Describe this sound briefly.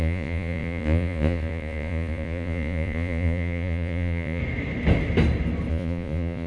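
Train running on the rails, heard from inside the carriage.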